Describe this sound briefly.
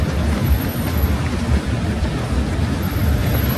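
Steady road traffic on a busy city avenue: a continuous low rumble of passing vehicles.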